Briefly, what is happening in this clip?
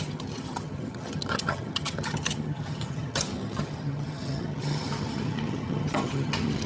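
Scattered taps, clicks and light knocks of a tablet in a folio case and a stylus being handled on a table.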